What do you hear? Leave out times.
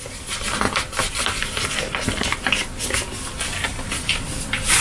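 Flour poured in a thin stream into a stainless steel mixing bowl: a faint soft hiss with scattered light ticks and rustles.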